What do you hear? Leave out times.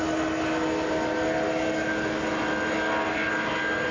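Boeing 757 jet engines (Rolls-Royce RB211 turbofans) running with a steady whine over a rushing roar as the airliner taxis onto the runway.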